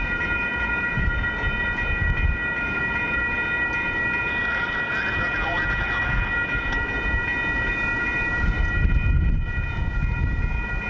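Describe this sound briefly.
Railroad crossing bells ringing steadily while freight tank cars roll past on two tracks, the wheels rumbling and clattering over the crossing.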